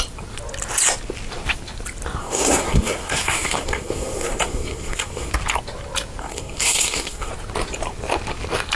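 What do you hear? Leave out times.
Close-miked chewing and biting while eating crab curry with rice by hand, with wet mouth sounds and several sharp crunches.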